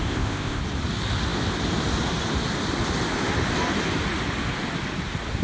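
Surf washing onto the beach and rocks, a steady rush, with wind buffeting the microphone.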